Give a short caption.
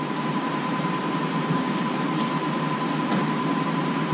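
Steady machine hum with a thin high whine, under scattered light metallic clinks and taps from hand-tool work on a car's front brake line fitting at the caliper.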